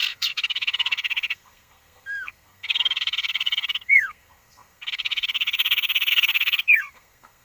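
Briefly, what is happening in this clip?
Common iora singing.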